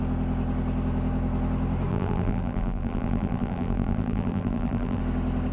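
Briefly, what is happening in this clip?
Fishing boat's engine running.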